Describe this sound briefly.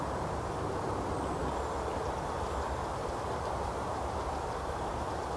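Steady outdoor background noise with a low rumble, even throughout, with no distinct events.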